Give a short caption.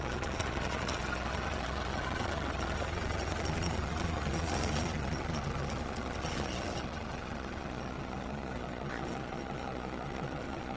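New Holland TNF90 tractor's diesel engine running as the tractor drives up.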